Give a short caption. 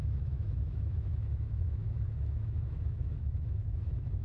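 Steady low rumble of wind and road noise on the microphone of a camera moving alongside road cyclists.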